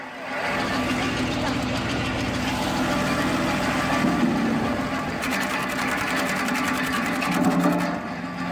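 A homemade log-cutting machine runs with a fast, steady mechanical clatter while a log is fed into its hopper and cut into firewood rounds. The level dips briefly at the start, then a heavier low hum joins in as it cuts.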